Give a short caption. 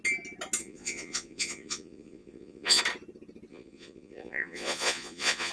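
A spoon stirring coffee in a ceramic mug, clinking against its sides in a quick run of taps, with a few single clinks before it and one louder clink after.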